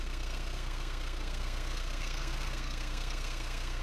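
An 18-inch Dayton Audio subwoofer driver, unmounted in free air, playing a steady 30 Hz sine test tone as a loud low hum with a buzzy rattle from things around it vibrating.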